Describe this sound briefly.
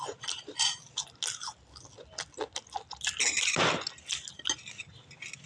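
Close-up crunching and chewing of a crispy fried cracker (kerupuk) eaten with a bowl of lontong sayur: dense, irregular crunches throughout.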